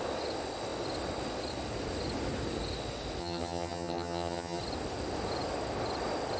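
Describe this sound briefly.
Night insects, crickets, chirping steadily in a regular pulse with a thin, high steady tone above, over a low, even noisy drone.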